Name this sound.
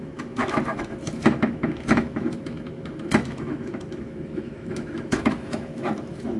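toy figure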